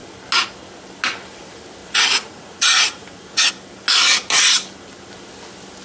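A metal spoon scraping across the bottom of a stainless-steel saucepan of simmering raspberry sauce, in about seven short strokes that come longer and closer together near the end. The spoon is feeling the pan bottom for undissolved sugar.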